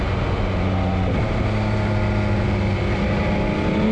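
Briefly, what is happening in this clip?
Onboard sound of a sport motorcycle at track speed: its engine note under heavy wind rush.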